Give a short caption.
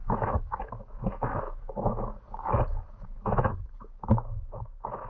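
Choppy water slapping and splashing against the nose of a stand-up paddleboard, close to a board-mounted camera.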